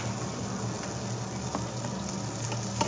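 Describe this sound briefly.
Marinated duck meat sizzling steadily on a hot Korean barbecue grill plate.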